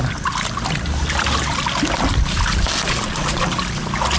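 Shallow water sloshing and splashing in irregular bursts, as of feet wading through a flooded rice paddy.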